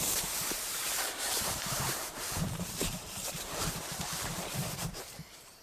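Rustling and scraping of nylon tent fabric and a sleeping pad as the pad is pushed into the tent and smoothed flat on the floor, with some dull bumps; it dies away about a second before the end.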